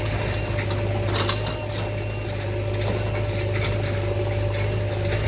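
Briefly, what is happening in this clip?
Diesel engine of heavy farm or earthmoving machinery running steadily.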